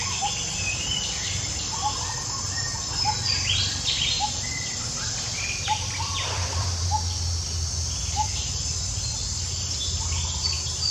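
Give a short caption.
Outdoor natural ambience.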